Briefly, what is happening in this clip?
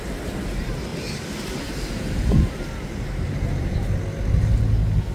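Outdoor background noise.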